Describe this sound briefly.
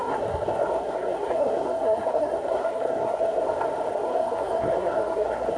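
Steady underwater drone of a deep diving pool, heard with the microphone submerged: an even, unbroken hum with a few faint constant tones above it.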